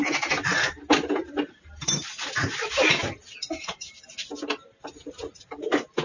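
Irregular metal clicks and clinks of pliers and a wrench working on the steel front fork and handlebar of a child's tricycle.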